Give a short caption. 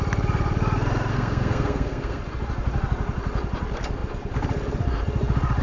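Royal Enfield Classic 350's single-cylinder engine running under way as the bike is ridden over a rough dirt track, the exhaust pulsing in a fast, even beat.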